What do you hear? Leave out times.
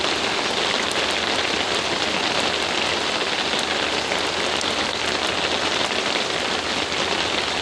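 Steady heavy rain falling on a wet road and roadside vegetation.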